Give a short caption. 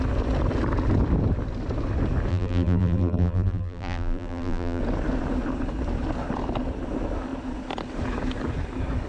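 Mountain bike running down a loose, rocky dirt trail: steady wind noise on the camera's microphone over the crunch of tyres on gravel, with scattered sharp clicks and knocks from the bike over bumps.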